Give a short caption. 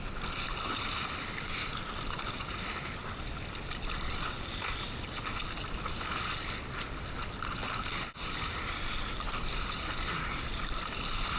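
Water splashing and lapping against a stand-up paddleboard as it glides, with paddle strokes dipping into the water.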